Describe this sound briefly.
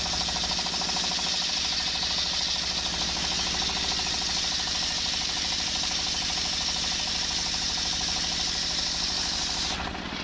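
Single-cylinder stationary diesel engine running with a steady knock, driving a circular saw blade that rips lengthwise through a coconut log with a continuous high whine.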